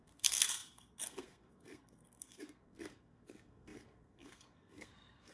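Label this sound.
chewing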